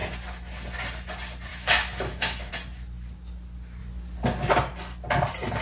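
Workshop handling noises: scattered light knocks, clicks and rustles of tools and parts being handled during disassembly, with a busier cluster near the end, over a steady low hum.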